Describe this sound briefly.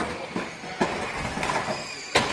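Small RC banger cars racing on a carpet track: a motor whine with repeated sharp knocks as the cars hit the barriers and each other.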